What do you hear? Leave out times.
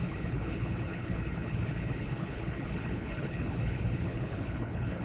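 Ford Everest 2004 automatic SUV with its turbocharged intercooled engine cruising at about 80 km/h, heard from inside the cabin: a steady low engine drone with tyre and road rumble.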